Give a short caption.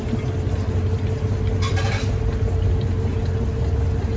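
Panasonic NA-FD10X1HRM top-load inverter washer spinning its drum in the spin after the first rinse, water draining off the load. A motor whine rises slowly as the tub speeds up, over a low rumble.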